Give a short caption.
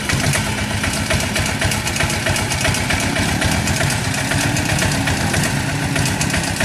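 Motorcycle and small-truck engines idling with a rapid, steady chugging.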